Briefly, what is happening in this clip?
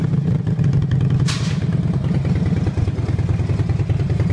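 Harley-Davidson Dyna Fat Bob V-twin idling through Akrapovic exhausts.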